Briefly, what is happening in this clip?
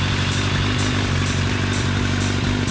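Suzuki Bandit GSF 650S's inline-four engine idling steadily through an aftermarket MIVV GP carbon slip-on muffler.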